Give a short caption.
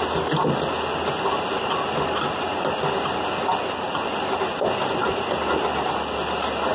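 Scattered small plastic clicks and taps from a stock fog light's adjuster mechanism being worked out of its housing by hand.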